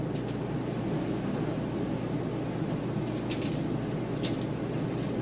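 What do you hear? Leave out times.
Packing tape being peeled off a plastic lid.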